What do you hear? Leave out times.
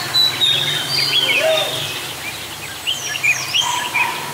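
Red-whiskered bulbuls singing and calling.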